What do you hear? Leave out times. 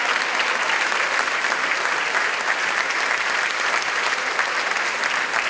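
Concert audience applauding: many hands clapping in a dense, steady wash that holds at the same level throughout.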